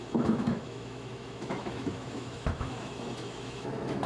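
Cafe drink-making handling sounds: several sharp clinks and knocks of glassware, ice and a metal-capped shaker over a steady background hum, with a cluster of clinks about half a second in, a single sharp knock past the middle, and more clinks near the end.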